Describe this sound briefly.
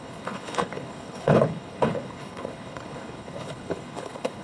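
Scattered light knocks and scuffs as a kayak trolley is picked up and handled and boots step on gravel.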